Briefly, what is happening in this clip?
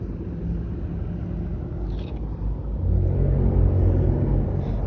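A motor engine running steadily with a low rumble.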